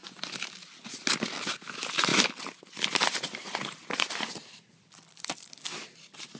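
Brown paper parcel wrapping being torn open and crumpled by hand: a run of ripping and rustling, loudest about two seconds in and thinning out after about five seconds.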